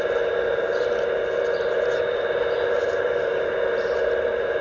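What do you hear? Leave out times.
The hydraulic pump of a radio-controlled Liebherr A918 excavator runs with a steady whine while the grapple saw's jaws open, with a few faint clicks.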